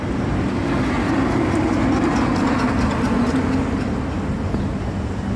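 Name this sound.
wind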